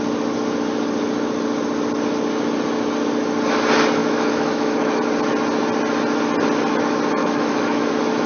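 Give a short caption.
A motor running with a steady, unchanging hum.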